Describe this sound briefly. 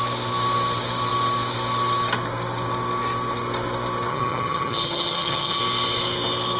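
Drill press's DC motor running steadily, spinning an abrasive plug that engine-turns a metal dash insert. A higher grinding hiss comes and goes several times over the steady hum as the plug is pressed to the metal and lifted.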